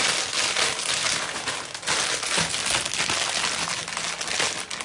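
Foil-lined plastic snack bag crinkling with many sharp crackles as it is handled.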